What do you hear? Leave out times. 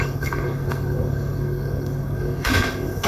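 Light clicks and knocks of a glass jar as pepper pieces are pressed tightly into it by hand.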